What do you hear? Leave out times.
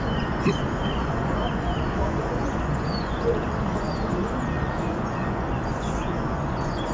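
Small songbirds chirping faintly, short high calls scattered throughout over a steady outdoor background hum.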